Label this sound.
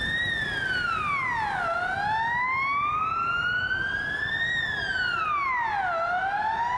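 siren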